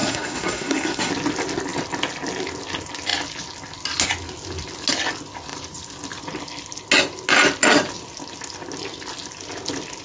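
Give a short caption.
Meat and onion stew simmering in a clay tagine, with a faint steady sizzle, while a spoon stirs it and knocks sharply against the clay dish now and then, a dozen or so separate clicks.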